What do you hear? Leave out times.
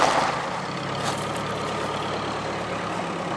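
Scammell Scarab three-wheeled mechanical horse's engine running steadily as it manoeuvres with its flatbed trailer.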